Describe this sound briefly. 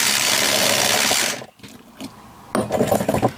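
Electric hand mixer beating eggs and sugar in a glass bowl.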